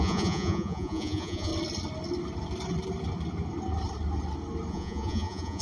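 Bus's Cummins Westport ISL G natural-gas engine pulling under load, heard from inside the passenger cabin: a loud, steady low rumble with a faint whine that climbs in pitch as the bus gathers speed. A sharp knock sounds near the end.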